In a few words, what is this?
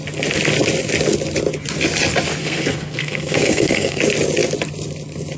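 gym chalk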